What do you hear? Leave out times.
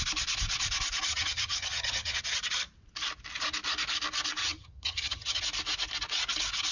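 Scraping and rubbing with a hand tool on the cast-iron water pump mounting face of an International Harvester 533's three-cylinder engine, cleaning the surface for the new pump.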